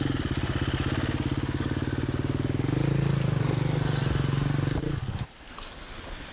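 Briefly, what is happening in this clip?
Enduro dirt bike engine (Sherco) under the rider, revving up and down as it pulls over rough singletrack.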